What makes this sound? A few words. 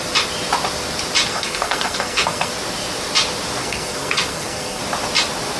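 clock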